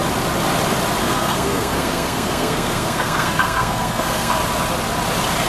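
Fire apparatus running steadily at the fire scene: a loud, even mechanical rush with a low rumble underneath. Faint voices come through about halfway in.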